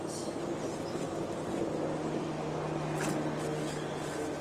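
An engine running steadily, a low even hum that grows a little stronger about one and a half seconds in, with a few light clicks.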